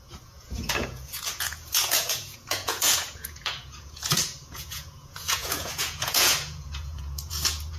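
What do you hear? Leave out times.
Packing tape being torn off the roll and rubbed down onto thin wood sheets by hand: irregular tearing and rubbing sounds with light handling knocks.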